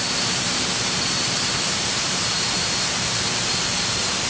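Steady, even hiss of cabin noise in a Beechcraft Baron in flight on final approach, with a faint low hum underneath.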